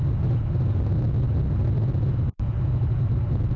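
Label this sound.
rumble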